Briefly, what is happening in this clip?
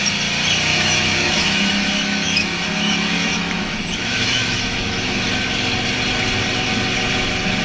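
Short-track race car's engine heard from inside the cockpit, running loud and steady at racing speed.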